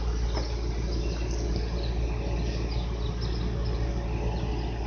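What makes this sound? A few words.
ambience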